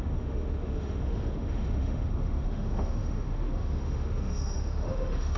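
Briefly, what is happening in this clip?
City street noise heard from a moving bicycle: a steady low rumble of traffic and wind on the microphone.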